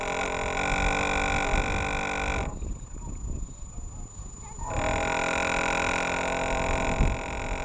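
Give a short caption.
Radio-controlled model boat's onboard electric motor whining in long bursts.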